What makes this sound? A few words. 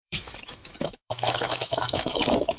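card pack wrapper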